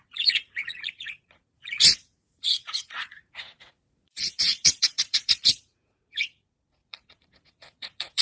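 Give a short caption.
Budgerigar chirping and chattering in short, high-pitched bursts.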